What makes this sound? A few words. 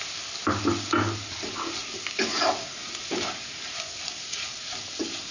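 stirring pot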